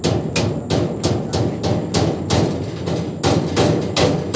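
Hammer blows on the steel frame of a pig farrowing pen, a steady run of sharp strikes about three a second.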